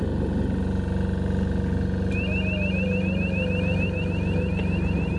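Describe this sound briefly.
Kubota three-cylinder water-cooled diesel engine of a mobile lighting tower's generator set running steadily.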